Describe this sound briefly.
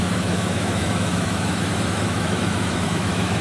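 Gatra rice combine harvester running steadily while it cuts and threshes standing rice: a constant engine hum with a hiss over it.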